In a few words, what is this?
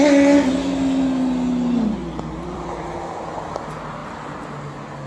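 car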